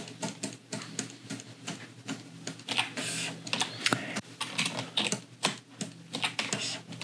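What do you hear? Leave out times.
Irregular clicks and taps of a computer keyboard and mouse over a low steady hum.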